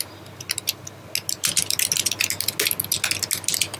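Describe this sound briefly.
Fast typing on an Apple keyboard: a dense, irregular run of key clicks.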